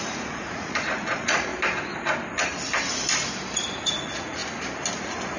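Sharp, irregular metal clicks and taps, about a dozen, most of them packed between one and three and a half seconds in: a T20 Torx screwdriver working a long screw out of a Vingcard magnetic door lock's stainless steel plate.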